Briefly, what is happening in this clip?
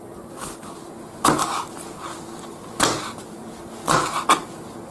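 Knife chopping a peach into small pieces on a plastic cutting board.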